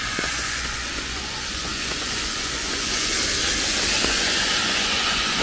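Rain falling steadily as a soft hiss, with a few light ticks and a low rumble underneath.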